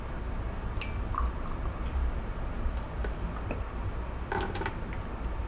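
Thick pumpkin soup being poured from a saucepan into a ceramic mug: a few light ticks and a short cluster of clinks about two-thirds through, over a low steady hum.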